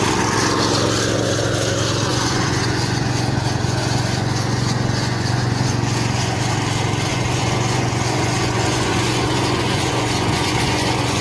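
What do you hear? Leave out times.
Small petrol engine on a walk-behind corn-row cultivator running steadily at working speed while the machine tills between the corn rows.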